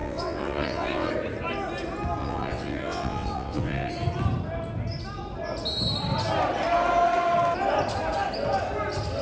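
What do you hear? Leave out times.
Live game sound in a large gym: a basketball dribbling on the hardwood court, with the voices of players and spectators throughout.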